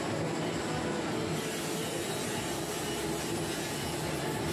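Steady, loud rushing noise with a faint hum, unchanging in level: constant workshop background noise.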